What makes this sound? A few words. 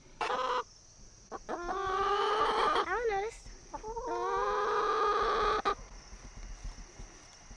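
rooster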